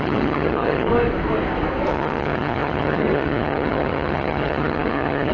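Steady rushing of water pouring into a waterslide's entry, with people's voices faint underneath.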